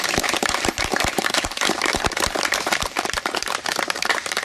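A small crowd applauding, with many quick, overlapping hand claps that stop near the end.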